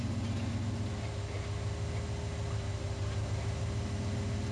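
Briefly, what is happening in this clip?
V8 engine of a tube-chassis rock crawler buggy running at low, shifting revs as it crawls up a boulder ledge.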